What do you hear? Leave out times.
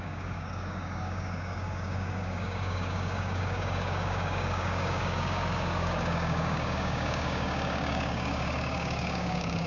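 Farm tractor's diesel engine running hard, pulling a loaded trolley, its note rising and falling with the load.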